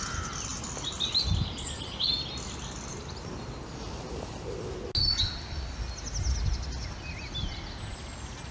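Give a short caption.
Several wild songbirds singing and calling over one another, a busy mix of high chirps and trills.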